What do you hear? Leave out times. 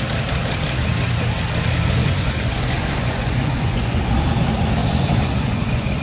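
Engines of classic cars and hot rods, among them a late-1940s Ford F-1 pickup and a 1940s Chevrolet sedan, running at low speed as they creep past in a line. A steady low engine note.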